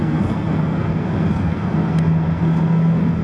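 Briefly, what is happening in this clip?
Metra commuter train running at speed, heard from the cab car.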